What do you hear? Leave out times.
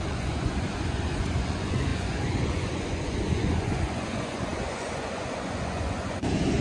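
Rain-swollen creek rushing and churning over rocks, a steady wash of water noise.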